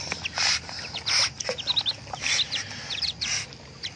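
Ducklings peeping, with several short splashes as a hand swishes the water in the shallow tub they are swimming in.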